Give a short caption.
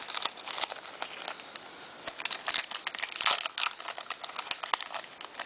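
Shiny plastic wrapper of a football card pack crinkling and tearing as it is handled and opened.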